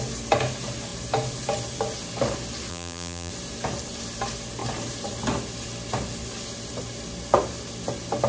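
Wooden spatula stirring shrimp and onion in a pot, scraping and knocking irregularly against the pot, over the sizzle of the shrimp frying in margarine.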